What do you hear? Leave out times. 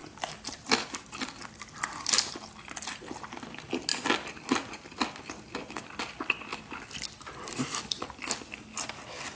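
Close-miked eating of spicy instant ramen noodles.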